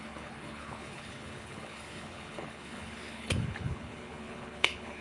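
Refrigerator humming steadily, its doors open. There is a dull thump about three and a half seconds in and a sharp click near the end.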